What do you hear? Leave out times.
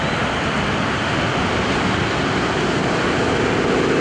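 Distant drone of an SNJ-5 Texan's Pratt & Whitney R-1340 Wasp radial engine under a steady rush of surf and wind.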